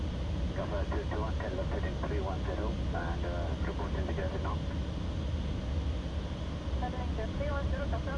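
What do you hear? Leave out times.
Steady, loud cockpit noise of an airliner in flight, mostly deep air and engine rumble, with no change in level.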